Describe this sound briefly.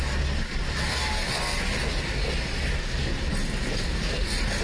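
Container freight train wagons rolling past at close range: steel wheels clicking and clattering over the rails with a steady low rumble from the bogies, loud throughout.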